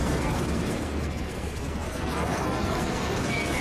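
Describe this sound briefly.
Background nature ambience.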